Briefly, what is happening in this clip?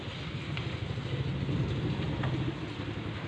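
An engine running steadily at idle: a low, even hum with a few higher tones that waver slightly in pitch, and a couple of faint clicks.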